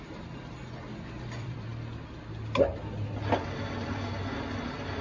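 A workshop machine running with a steady low hum, with two sharp knocks a little under a second apart near the middle.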